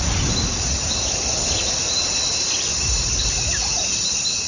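Night forest ambience: insects chirring steadily in high, pulsing trills, with a few short bird calls about three and a half seconds in, over a low rumble that fades out.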